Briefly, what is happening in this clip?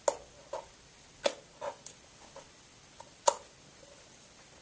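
Clear slime being pressed and kneaded by hand, giving about six sharp, sticky pops and clicks at irregular intervals.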